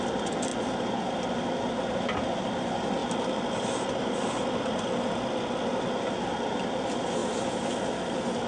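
Steady hum of a Teletype ASR-33 left running, with one sharp click about two seconds in.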